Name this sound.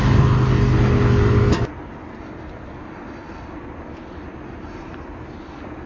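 vehicle engine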